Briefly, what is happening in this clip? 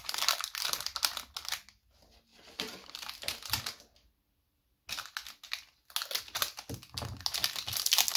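Thin plastic wrapping crinkling as it is peeled off a new 4x4 speedcube. It goes in two long stretches.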